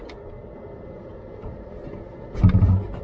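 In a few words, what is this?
battery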